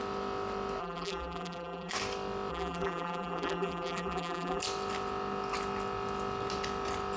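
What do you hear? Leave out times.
Close-up eating sounds: scattered chewing and mouth clicks as fried fish and rice are eaten by hand.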